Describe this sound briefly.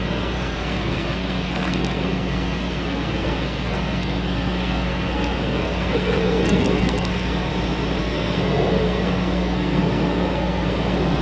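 Diesel engine of a Doosan DX140W wheeled excavator running steadily as the machine, riding on its rail guide wheels, travels along railway track, getting gradually louder.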